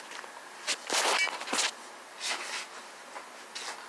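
Handling noise on a phone's microphone: a few sharp clicks and knocks with short scraping rustles, busiest about a second in, then a brief soft rustle and a couple of faint ticks.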